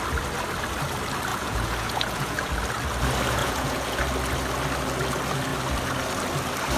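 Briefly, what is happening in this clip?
Spring-fed stream rushing and splashing over mossy rocks in a small cascade, a steady rush of water.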